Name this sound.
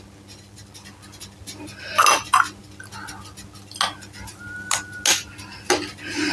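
lipstick tube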